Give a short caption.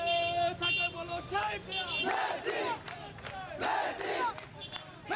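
Crowd of young football supporters shouting and cheering as they march, many voices overlapping.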